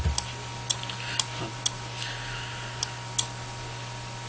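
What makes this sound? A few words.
computer mouse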